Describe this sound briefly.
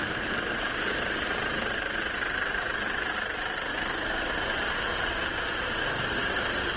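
Coastguard helicopter hovering low overhead during a winch lift, its rotors and turbines making a steady, unbroken din mixed with the lifeboat's engines running.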